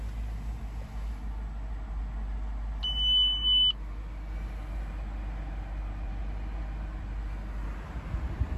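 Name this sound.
car warning chime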